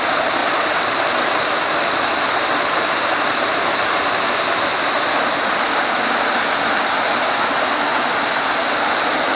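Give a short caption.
Schoolhouse Falls, a waterfall pouring steadily over a rock ledge into a shallow pool, heard up close from beside the falling water.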